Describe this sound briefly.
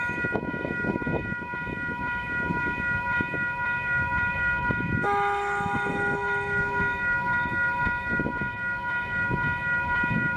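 DSG diesel shunting locomotive running as it creeps through the yard.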